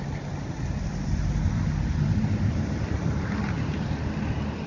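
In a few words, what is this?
vehicle engine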